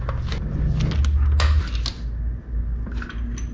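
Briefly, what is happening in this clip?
Irregular metallic clicks and clinks of a long-handled socket wrench on the LS6 engine's rocker-arm bolts as the rockers are loosened and handled, over a low steady hum.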